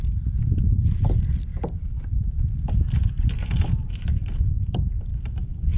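Wind rumbling on the microphone, with scattered clicks and short rattling bursts from a spinning reel and rod being handled while a hooked striped bass is played and reeled in.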